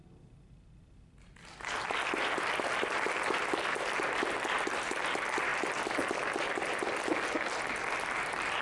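A brief hush as the final piano notes die away, then audience applause breaks out about one and a half seconds in and continues steadily.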